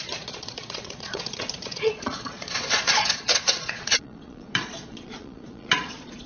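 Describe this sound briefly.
A dog eating dry kibble from a stainless steel bowl, kibble and metal clinking.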